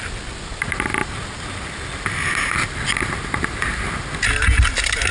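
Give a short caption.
Nordic skates and ski-pole tips on natural ice: scattered sharp clicks and scrapes of blades and pole tips striking the ice.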